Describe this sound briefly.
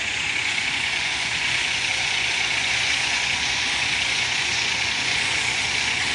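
Tractor engine driving a wheat thresher, running steadily.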